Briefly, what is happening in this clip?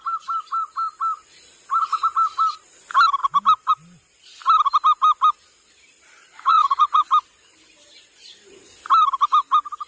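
Zebra dove (perkutut) cooing.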